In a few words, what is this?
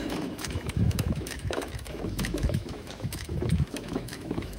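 footsteps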